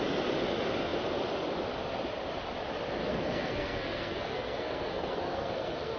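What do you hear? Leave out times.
Sea swell surging and washing over the rocks just below, a steady rushing that rises and falls in surges, with wind on the microphone.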